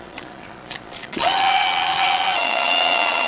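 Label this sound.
electric motor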